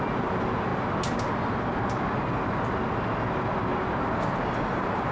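Steady outdoor urban background noise: a continuous low rumble and hiss, with a few short faint clicks scattered through it.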